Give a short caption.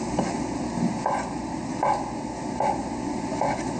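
Chef's knife cutting brioche bread into cubes on a wooden cutting board.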